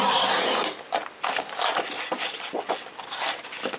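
Sliding paper trimmer cutting a sheet of paper: a steady hiss for just under a second as the blade runs along the rail, ending in a click. It is followed by faint rustles and taps as the paper is handled.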